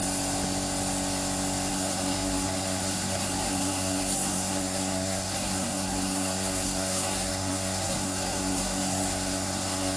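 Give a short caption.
CNC milling machine, a converted TM20LV (G0704-type) mill, cutting a pocket in billet aluminium with a 6 mm two-flute end mill: a steady spindle whine mixed with cutting noise.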